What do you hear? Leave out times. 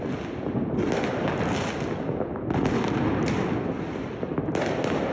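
Fireworks going off all over a city at once: a continuous barrage of bangs and crackling.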